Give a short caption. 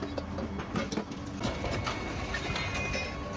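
Scrap metal parts clattering and clanking as they are tossed onto heaps and into a barrow: many irregular metal knocks and clinks.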